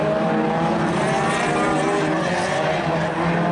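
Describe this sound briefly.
Several Fol'Car race car engines running hard together, their overlapping tones rising and falling as the pack accelerates and lifts around the circuit.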